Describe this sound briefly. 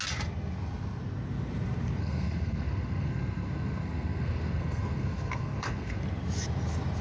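A handful of sharp clicks and light knocks from a plastic instrument housing and its circuit board being handled.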